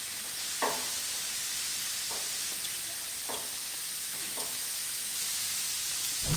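Goat meat, shrimp and vegetable kebabs sizzling on a hot gas grill as skewers are laid on the grate, with a few light clicks about once a second as they are set down. A louder low thump near the end.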